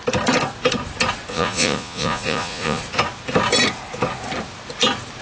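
Socket wrench on a rusted, penetrating-oil-soaked brake caliper bracket bolt being worked back and forth, a run of irregular clicks and scrapes several times a second as the oil is worked into the seized threads.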